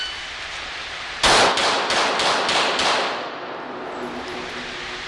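A shot timer beeps once, and about a second and a half later a pistol fires a fast string of about six shots, roughly four a second, echoing in an indoor range.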